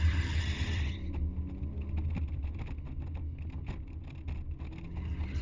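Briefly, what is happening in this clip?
BMW 130i's 3.0-litre straight-six revving up and down as the car is drifted.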